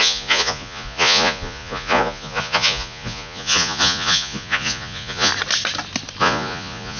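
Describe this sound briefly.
An irregular series of light knocks and clicks, some coming in quick clusters, the clatter of hand work with hard objects.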